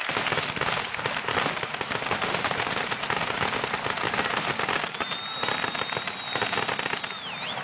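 Aerial fireworks display: a dense, continuous crackle and banging of bursting shells and stars. A steady high whistle joins about five seconds in, and wavering whistles follow near the end.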